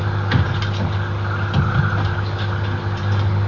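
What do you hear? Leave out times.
A steady low hum with a band of hiss underneath, and a few light knocks as PVC pipe and an elbow fitting are handled and offered up to a plastic drum.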